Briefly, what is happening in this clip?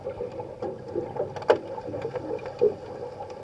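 Underwater hockey heard through a submerged camera: a steady hum with many sharp clicks and knocks scattered through it, from sticks and puck striking as players fight for the puck on the pool floor.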